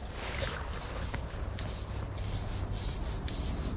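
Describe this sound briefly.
Handling noise while a fly rod and line are worked: rubbing of clothing and a low rumble, with a row of faint, regular ticks.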